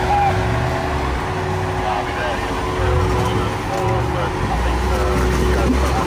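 Jeep Wrangler engine running at a low, steady crawl as the Jeep creeps over rocks, a low rumble with a constant hum over it.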